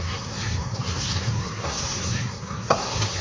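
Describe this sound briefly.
Spatula stirring goat tripe, onions and spice paste in a pressure cooker: wet stirring through the sautéing masala, with several short scrapes and knocks of the spatula against the pot.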